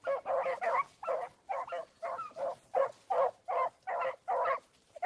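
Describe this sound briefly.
Beagles baying on a scent trail.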